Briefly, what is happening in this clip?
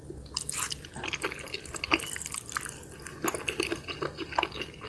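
Close-miked chewing of cheesy carbonara fire noodles with sausage and bacon: wet mouth sounds with many short, sharp clicks all through.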